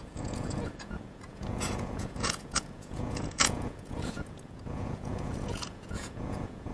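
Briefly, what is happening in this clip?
Scissors snipping and scraping at a thin wooden crate board: irregular sharp snips and scrapes in small clusters.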